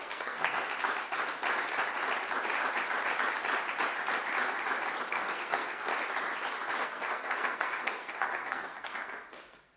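Audience applauding steadily, dying away about nine and a half seconds in.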